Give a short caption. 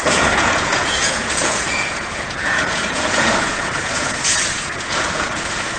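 High-reach demolition excavator working on a concrete building: its engine running under a steady clatter of breaking concrete and debris.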